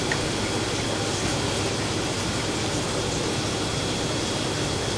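Steady low hum and rush of kitchen machinery, with a faint thin high whine held above it.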